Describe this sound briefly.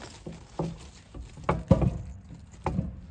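A few separate metal knocks and clunks as the truck's wheel and tire are handled back onto the hub.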